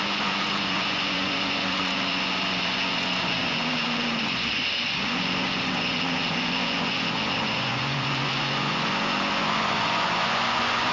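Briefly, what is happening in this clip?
Suzuki SV650's V-twin engine at speed, its pitch climbing as it accelerates and dropping sharply several times on gear changes and throttle lifts.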